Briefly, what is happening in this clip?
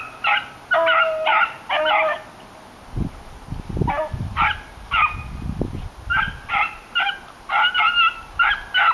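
Beagles giving tongue in a dense run of rapid, overlapping yelps and bays, the sound hounds make when running a rabbit's scent.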